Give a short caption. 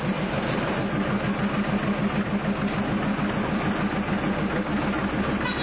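Narrow-gauge diesel locomotive's engine running close by with a steady, fast throb as it hauls its coaches past.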